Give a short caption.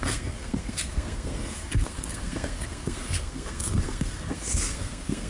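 Footsteps of hikers climbing a steep dirt trail laced with tree roots.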